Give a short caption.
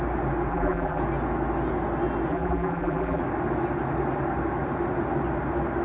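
Steady jet airliner cabin noise inside a Boeing 737-800 in descent: the rush of air along the fuselage over the steady hum of its CFM56-7B turbofan engines.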